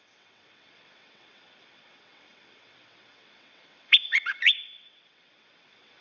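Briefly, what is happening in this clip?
A bulbul calling.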